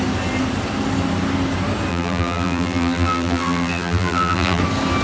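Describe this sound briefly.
Heavy construction machinery's diesel engine running steadily.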